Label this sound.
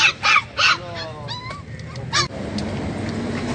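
dog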